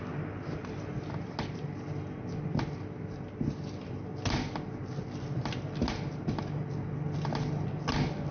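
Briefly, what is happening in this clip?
Kitchen knife slicing raw chicken breast into strips, the blade knocking and tapping on the cutting board at irregular intervals, with a few sharper knocks among the lighter taps. A steady low hum runs underneath.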